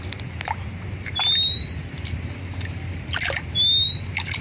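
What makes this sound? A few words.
water splashing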